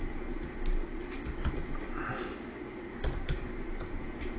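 Typing on a computer keyboard: irregular, fairly faint key clicks as short terminal commands are typed, with a couple of sharper keystrokes a little over three seconds in.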